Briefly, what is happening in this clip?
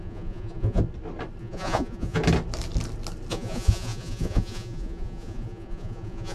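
Small cardboard trading-card boxes being handled on a tabletop.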